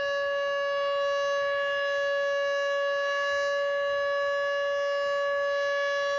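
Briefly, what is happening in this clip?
Dual-rotor Fedelcode Type Mach 5 outdoor warning siren sounding a steady alert tone, both choppers working. It runs slow and wavers a little in pitch.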